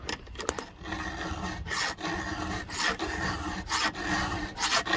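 Round chainsaw file rasping across a saw-chain cutter tooth in repeated hand strokes, about one a second, sharpening the tooth.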